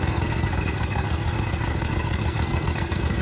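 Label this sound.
mower engine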